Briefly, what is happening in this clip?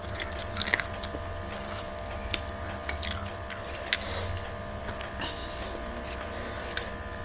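Close-up sounds of a person chewing and biting mouthfuls of rice, fried bitter gourd and chicken eaten by hand: wet mouth sounds with scattered sharp crunchy clicks, over a steady low hum.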